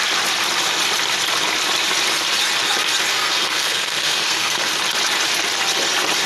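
Mẻ (fermented rice) sauce simmering steadily in a frying pan on a gas burner, a constant bubbling hiss with faint ticks, while a wooden utensil stirs through it.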